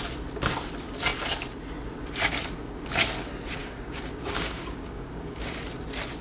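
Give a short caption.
Handfuls of spring-mix salad greens rustling and crinkling as they are dropped and pressed down into plastic containers, with irregular soft crackles and taps against the plastic.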